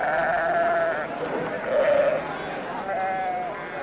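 Bleating livestock: three quavering calls, the first the longest, about a second apart.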